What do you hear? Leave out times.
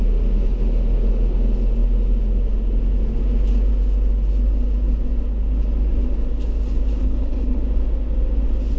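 Steady low rumble of engine and road noise inside the cabin of a 2018 Mitsubishi Triton HDX pickup on the move.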